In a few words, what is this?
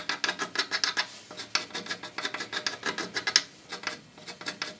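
pencil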